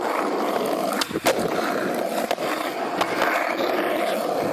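Skateboard rolling over rough asphalt, its wheels making a steady grinding rumble. There is a sharp clack about one and a half seconds in and a few lighter clicks later.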